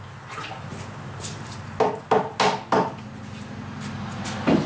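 Wooden stirring stick knocking, a quick run of about five knocks about two seconds in and one more near the end as it is set down.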